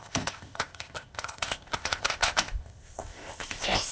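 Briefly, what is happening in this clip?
Handling noise from a phone held close to its microphone: dense, irregular clicks and scraping.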